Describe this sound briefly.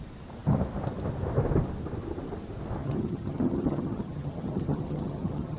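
Thunderstorm: thunder rumbling over steady rain.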